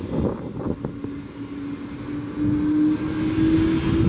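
Airbus Beluga's turbofan jet engines running at low thrust while taxiing: a steady whine over a rumble. The whine climbs slightly in pitch and gets louder a little over halfway through.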